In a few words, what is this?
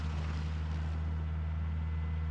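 stump grinder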